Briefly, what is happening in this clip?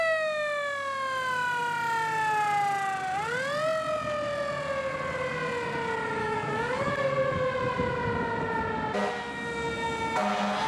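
Fire truck sirens on emergency response.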